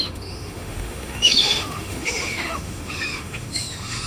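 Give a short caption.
Gulls calling: repeated bursts of short, high calls, each burst a quick run of several notes, with brief gaps between bursts.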